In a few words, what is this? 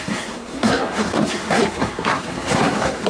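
dog play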